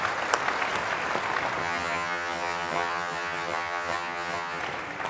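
Audience applauding, a steady patter of many hands clapping that dies down near the end.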